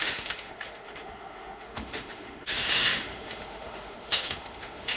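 Vertical window blinds being turned shut, the slats rattling and clacking against each other, with a sharp clack a little over three and a half seconds in.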